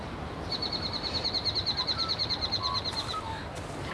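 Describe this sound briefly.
Outdoor backyard ambience with birdsong.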